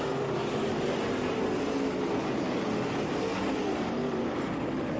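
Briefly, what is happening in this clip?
A pack of dirt late model race cars running on a dirt oval, several V8 engines at once, their pitches rising and falling against each other as the cars go through the turns.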